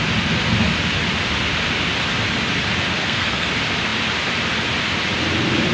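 Steady hiss of water splashing from the pond's aerator sprays, over a low rumble.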